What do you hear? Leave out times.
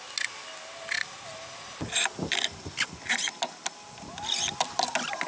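Cordless drill driving screws into a plywood drawer box in short runs, its motor briefly winding up and down, among scattered clicks and taps from handling the wood.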